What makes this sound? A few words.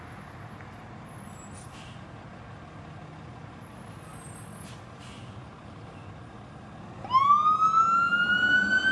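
fire engine siren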